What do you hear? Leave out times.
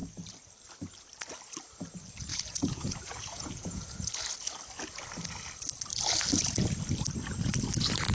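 Water splashing and lapping against the hull of a small wooden boat as it moves across the reservoir, in irregular small splashes.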